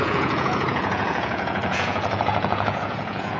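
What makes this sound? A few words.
auto-rickshaw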